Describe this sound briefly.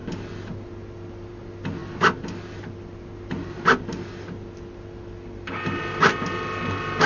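Epson WP-4545 inkjet printer running a copy job at maximum density.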